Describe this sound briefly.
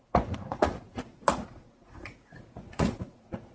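Irregular clicks and knocks of a laptop's plastic case parts being worked apart by hand, a piece held on small plastic dowel pins that resists coming free.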